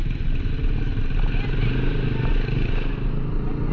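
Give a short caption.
A small engine running steadily at an even speed.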